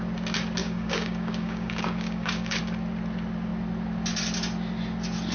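Small steel valve-train parts (springs, retainers and keepers) clinking and rattling as a hand digs through a plastic parts bin and sets them down on the workbench: a string of sharp clicks, with a louder burst of rattling about four seconds in. A steady low hum runs underneath.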